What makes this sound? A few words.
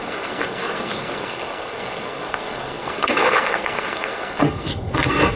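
handling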